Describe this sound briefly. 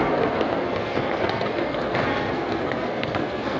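1/8th-scale ride-on miniature train rolling along its track: a steady clatter of small steel wheels on the rails, with occasional faint clicks.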